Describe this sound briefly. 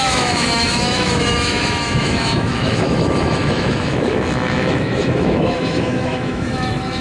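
Radio-controlled model helicopter flying overhead: its motor and rotor blades run continuously, the pitch repeatedly rising and falling as it manoeuvres.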